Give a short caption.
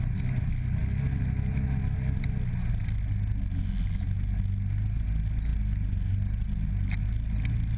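Polaris 800 twin-cylinder ATV engine running under changing throttle on a rough trail, its pitch rising and falling. Occasional knocks and rattles come from the machine going over bumps.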